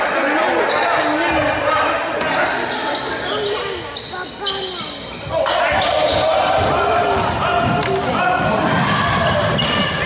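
Basketball bouncing on a hardwood gym floor amid overlapping shouts of players and spectators, echoing in the hall. The voices get louder a little past halfway.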